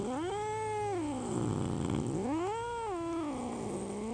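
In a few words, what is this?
cat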